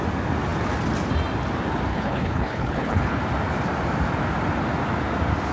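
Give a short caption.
Steady city street ambience: a continuous wash of road traffic noise with a low rumble.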